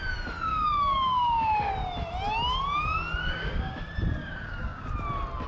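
A siren wailing, its pitch sliding slowly up and down, about one rise and fall every four to five seconds. Under it is the low rumble of wind on the microphone of a moving bicycle.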